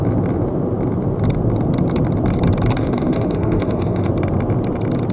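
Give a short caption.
Nissan Dayz turbo kei car heard from inside the cabin: the steady hum of its 660 cc three-cylinder turbo engine mixed with tyre and road noise.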